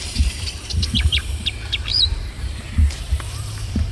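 Birds chirping: a quick run of short, high chirps about a second in, ending in a whistled note that rises and falls, over a faint low rumble.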